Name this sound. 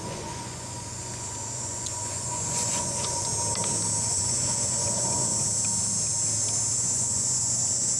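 insects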